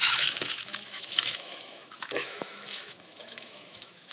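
Pennies being rubbed and knocked about in a plastic bowl of washing water: a rubbing, sloshing noise fades over the first second, then a few scattered light clicks of coins against each other and the bowl.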